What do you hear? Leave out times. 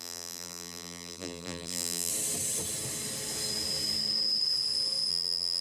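Bernina Express train running on the mountain line.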